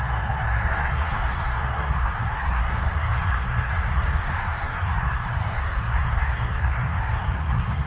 Manheim, motorway - drone of the A4
sonic energy (and violence) of the A4 motorway near village Manheim. The motorway will be moved 3km south because the nearby opencast mine Tagebau Hambach requires the area, including the village. as of today, the new Autobahn is build already and seems functional soon.
(Sony PCM D50, DPA4060)